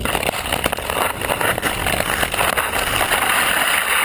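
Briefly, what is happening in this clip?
Ice skate blade scraping and gliding over snow-dusted outdoor ice, heard right at the skate.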